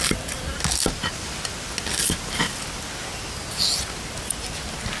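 Large knife chopping garlic cloves on a chopping board: about six sharp, uneven chops in the first three seconds, the loudest about a second and about two seconds in, then only a light tap or two.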